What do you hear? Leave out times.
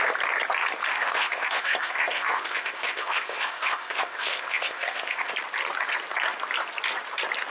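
Audience applauding.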